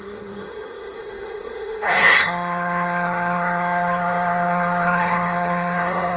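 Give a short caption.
SEC-E9 computerised key cutting machine milling a car key blank: its cutter and motors run with a whine of several tones that comes in bouts, each starting suddenly, with a quieter hum between them.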